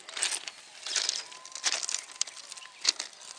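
Footsteps in sandals crunching on railway ballast stones, several uneven steps.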